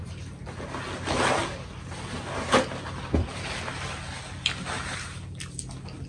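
Close-miked chewing of a mouthful of Flamin' Hot Cheeto-crusted fried chicken, in soft swells with a few sharp clicks and one low knock.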